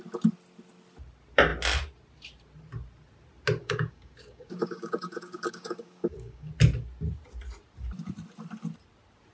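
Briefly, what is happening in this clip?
A screwdriver and small metal parts clicking, tapping and scraping in a metal tool housing as screws are undone and a trigger switch is worked loose, in scattered irregular knocks.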